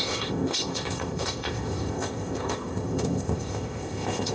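A few short metallic clicks and rattles, irregularly spaced and mostly in the first couple of seconds, as a cover panel is fitted onto the side of a skid steer loader.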